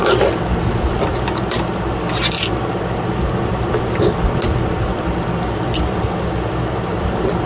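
Plastic snack pudding cup being handled and its foil lid peeled open. Scattered light clicks and ticks, with a brief crinkle a little over two seconds in.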